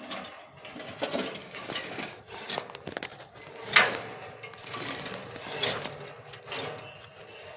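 Manual two-row paddy transplanter turned by hand: its chain drive and planting-finger mechanism clicking and clattering as it rotates, with a louder knock about three and a half seconds in.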